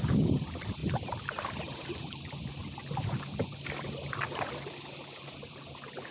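Kayak paddle strokes: the blade splashing into the water and water dripping and trickling off it, loudest in the first second.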